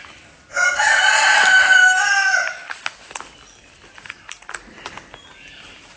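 A rooster crows once, a held call of about two seconds that drops in pitch at the end. It comes just after a few short, high chirping squeaks from the baby macaque at the very start.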